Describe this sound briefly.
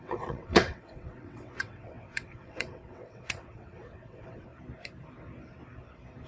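A Galaxy Note 9's S Pen stylus tapping on the phone's glass screen: a handful of sharp, light ticks at uneven intervals.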